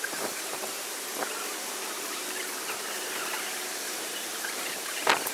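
Steady rushing outdoor noise from a high open viewpoint, with a few faint clicks and one sharper knock about five seconds in.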